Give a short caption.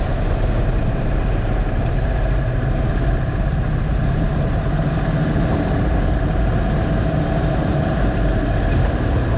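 Harley-Davidson Dyna Low Rider's V-twin engine running hard on track, with wind rushing over the bike.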